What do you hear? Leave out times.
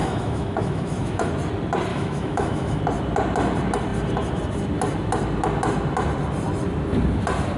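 Stylus tapping and rubbing on the glass face of an interactive display board during handwriting.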